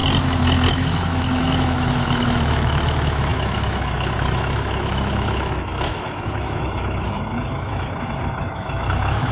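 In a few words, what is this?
tractor engine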